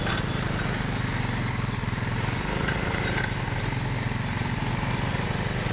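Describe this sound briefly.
Small engine of an off-road go-kart buggy running steadily on a trail ride, with a rough, loud low drone.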